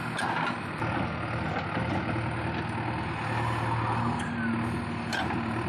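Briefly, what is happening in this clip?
JCB 3DX backhoe loader's diesel engine running steadily as the backhoe digs.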